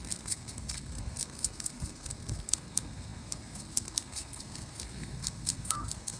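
A European rabbit chewing a crisp green leaf right at the microphone, heard as rapid, irregular crunchy clicks.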